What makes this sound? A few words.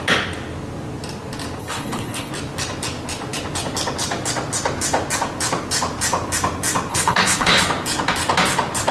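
ratchet wrench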